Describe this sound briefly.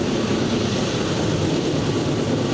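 Diesel locomotives of a double-stack container train approaching out of a tunnel and passing, with a steady engine hum.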